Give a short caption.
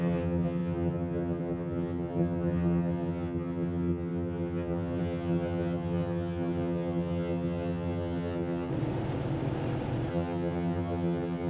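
Griffon 12000TD hovercraft running at speed, its engines and ducted propellers giving a loud, steady, pitched drone over a rushing wash as it crosses the water and comes up onto the beach.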